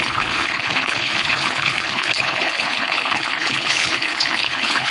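Sautéed clams (ginisang halaan) simmering in their cooking liquid in a pan, a steady bubbling hiss. Scattered light clicks come from the shells as a silicone spatula stirs them.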